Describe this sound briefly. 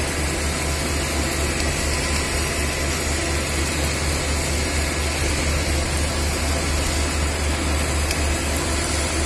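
Steady low machine hum with an even hiss from workshop machinery running.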